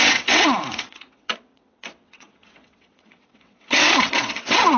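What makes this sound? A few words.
impact wrench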